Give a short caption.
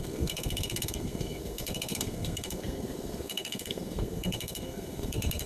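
Small carving chisel struck with a wooden mallet, cutting into a wooden relief panel.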